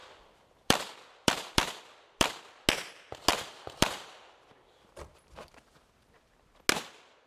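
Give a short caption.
Handgun firing about a dozen shots.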